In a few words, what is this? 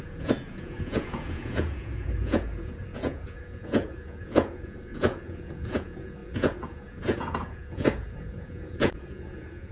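knife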